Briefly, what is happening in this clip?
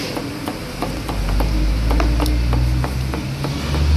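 Metal spoon tossing and mixing food in a plastic bowl.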